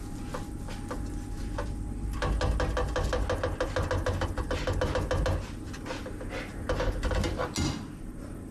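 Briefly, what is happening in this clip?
Kitchen work with clicks and knocks.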